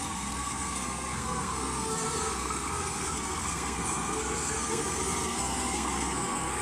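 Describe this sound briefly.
SAME Greaves 503 tractor's diesel engine running under load while its rear-mounted sugarcane trash cutter shreds dry cane leaves. The sound is steady and grows louder as the tractor comes close.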